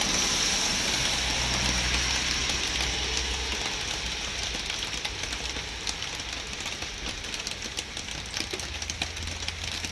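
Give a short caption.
Light rain with close drops ticking in a steady patter.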